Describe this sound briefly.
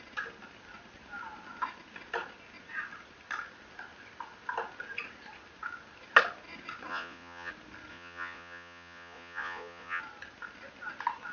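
Pickleball paddles striking a plastic ball: scattered sharp pops, mostly faint.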